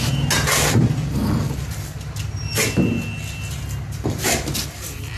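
Refuelling a diesel tractor at a fuel-pump nozzle: a steady low hum runs under several sharp clicks and knocks as the metal nozzle is handled and pulled out of the tank's filler neck.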